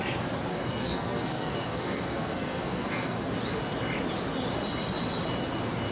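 Outdoor background noise, steady and even, with small birds chirping and whistling now and then and faint voices in the distance.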